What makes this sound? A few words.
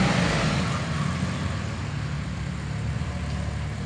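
motorcycle engine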